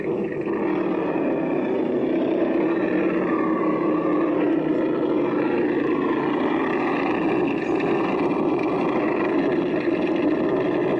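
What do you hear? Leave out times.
Simulated V8 truck engine sound for an RC Axial SCX10 crawler with a Ford F350 body, running steadily with gentle rises and falls in pitch as the throttle changes.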